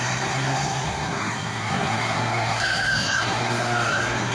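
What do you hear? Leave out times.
Old Fiat 480 tractor's three-cylinder diesel engine running steadily under heavy load as it pulls a trolley loaded high with sugarcane across soft field ground.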